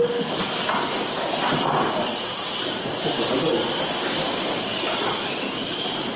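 Several Mini-Z RC cars racing on a small track: a steady high hiss and whine from their small electric motors and tyres. A short tone sounds just after the start.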